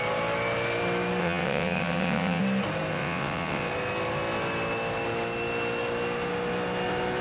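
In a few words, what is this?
race car engine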